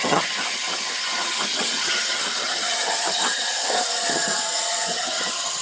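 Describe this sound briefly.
Electric jigsaw cutting curves through a thick wooden board, running steadily with a high-pitched rasp.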